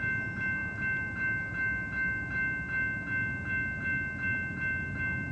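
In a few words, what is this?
crossing bell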